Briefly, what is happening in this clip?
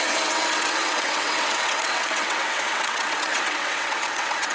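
Model train running on layout track, double-headed by two Re 4/4 II electric locomotive models: a steady motor hum with the light clicking of small wheels over the rails.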